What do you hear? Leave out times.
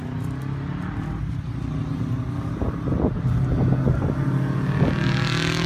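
A motor vehicle's engine running.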